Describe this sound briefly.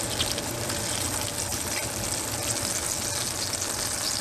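Flour-dredged rabbit pieces frying in hot oil in a cast-iron skillet.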